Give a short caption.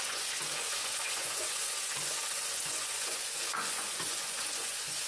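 Chopped onions sizzling in hot oil in a clay pot, with a wooden spatula stirring and scraping them against the pot.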